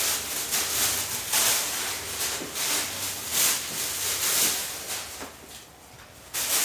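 Plastic shopping bags rustling and crinkling in repeated handfuls as groceries are pulled out of them, easing off briefly about five and a half seconds in.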